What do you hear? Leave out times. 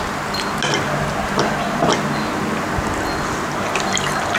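Close-miked eating sounds: scattered small wet clicks and smacks as sticky rice is taken by hand and chewed.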